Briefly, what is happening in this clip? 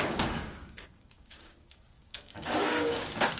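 Scrap being handled and loaded into a trailer: three rough bursts of clattering and scraping.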